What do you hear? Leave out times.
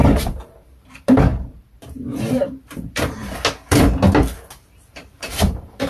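Kitchen cupboard doors and drawers opening and closing, with irregular knocks and clunks of things being moved, as someone rummages through the cupboards looking for a bottle.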